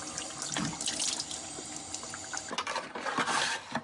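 Water running from a bathroom sink tap into the basin, with splashes as hands scoop water onto the face. The water sound stops suddenly just before the end.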